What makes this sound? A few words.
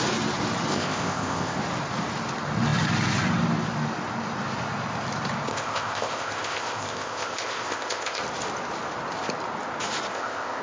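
pickup truck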